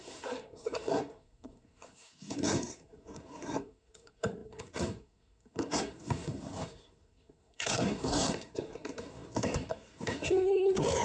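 Packing tape on a cardboard shipping box being slit with a knife and pulled away, in irregular bursts of scraping, rubbing and tearing of tape against cardboard, with a brief squeal near the end.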